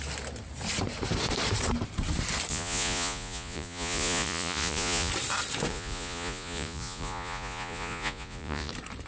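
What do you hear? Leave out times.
Rustling and scattered clicks and knocks of a gloved hand gripping and twisting a stuck spin-on oil filter under a car, with the phone camera being jostled close by. The filter does not come loose by hand.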